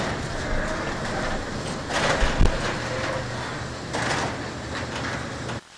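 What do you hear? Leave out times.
Steel sectional overhead door rolling up on its tracks, driven by an electric opener: a steady motor hum under the rattle of the panels and rollers, with a couple of clunks.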